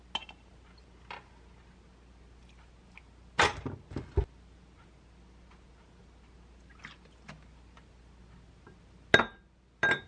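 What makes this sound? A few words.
spoon on glass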